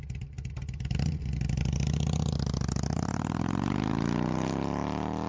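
Motorcycle engine idling, then revving about a second in and accelerating away, its pitch rising steadily through the last three seconds before cutting off.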